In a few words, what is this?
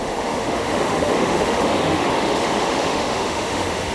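ocean surf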